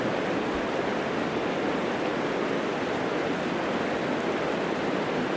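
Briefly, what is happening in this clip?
Steady rush of the Elbow River flowing over its stony bed, an even, unbroken water noise.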